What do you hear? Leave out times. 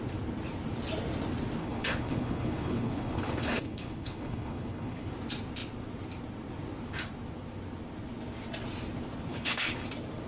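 Small clicks and light knocks of hand assembly on an aluminium-extrusion CNC router frame.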